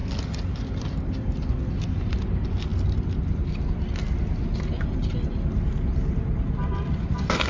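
Steady low rumble with a few faint clicks, and a brief louder noise near the end.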